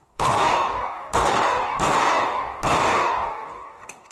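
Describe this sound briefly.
Smith & Wesson M&P9 9mm pistol fired in a USPSA stage.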